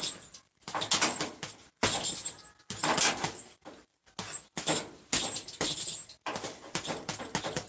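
Boxing gloves hitting a hanging heavy punching bag in repeated, uneven flurries of thuds.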